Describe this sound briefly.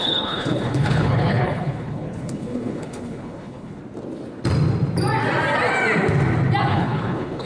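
Volleyball being hit and thudding on a gym floor amid the voices of players and spectators in a large gymnasium.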